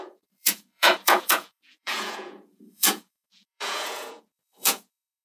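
Small magnetic balls (ball magnets) clicking sharply as rows and panels of them snap together, several clicks in quick succession about a second in. Between the clicks come a few short rasping stretches of the balls sliding and rattling against one another.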